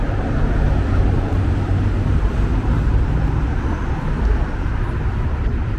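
Road traffic noise from cars on the adjacent street: a steady rumble, heaviest in the bass.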